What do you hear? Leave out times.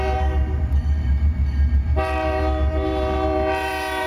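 Diesel freight locomotive horn sounds for a grade crossing.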